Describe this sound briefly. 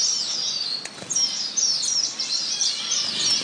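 Cut-throat finches chirping in a cage.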